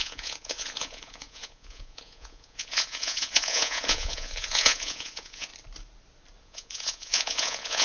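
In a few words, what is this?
foil wrapper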